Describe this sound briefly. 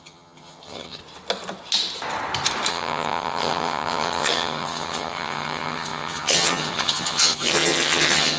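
Metal clanks and knocks of hand tools working on a gas-engine-driven air compressor unit as it is taken off a service truck bed.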